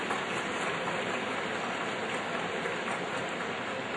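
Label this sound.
applause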